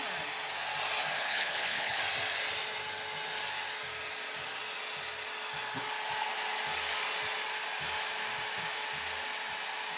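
Handgun-shaped electric hair dryer running steadily, blowing air: a continuous rush of air with a steady motor hum beneath it.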